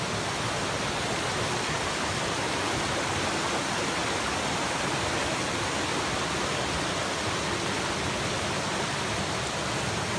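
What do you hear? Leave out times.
River rushing over rocky rapids: a steady, even rush of water.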